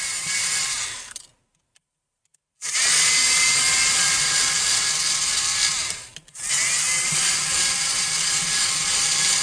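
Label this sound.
electric screwdriver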